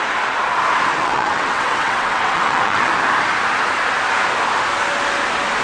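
Distant, steady rushing of a twin-engine business jet's turbofan engines as it rolls out along the runway after landing.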